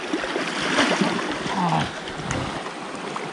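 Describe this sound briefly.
Shallow river current running over a gravel riffle.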